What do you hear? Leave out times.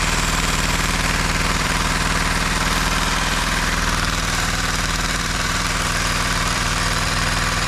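LEGO inline two-cylinder vacuum engine running steadily at about 1,100–1,200 rpm: an even, fast mechanical running sound from its plastic pistons, crank and tyre-rimmed flywheel.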